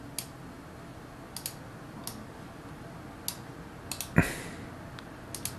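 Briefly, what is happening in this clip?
Computer mouse clicking at irregular intervals, some clicks single and some in quick pairs, over a quiet background.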